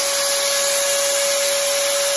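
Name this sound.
angle grinder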